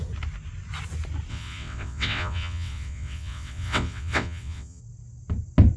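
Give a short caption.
Straight-cut snips clipping vinyl J-channel, a few separate sharp clicks.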